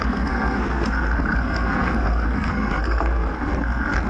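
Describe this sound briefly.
Mountain bike riding fast on a dirt trail, heard from an on-board action camera: steady wind buffeting the microphone over tyre noise on the dirt, with frequent knocks and rattles as the bike goes over bumps.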